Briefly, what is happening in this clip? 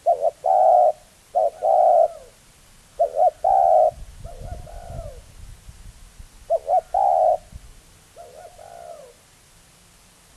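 Spotted dove cooing.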